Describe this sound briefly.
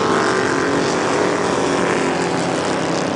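A stock car's engine heard from inside the cabin at racing speed, a heavy low rumble.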